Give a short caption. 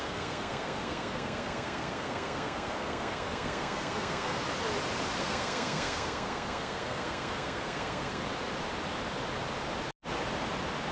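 Rushing river water tumbling down a concrete spillway, a steady, even rush.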